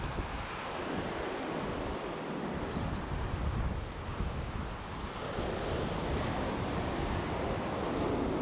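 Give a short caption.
Surf breaking and washing up the beach around the angler's feet, with wind buffeting the microphone in a heavy low rumble.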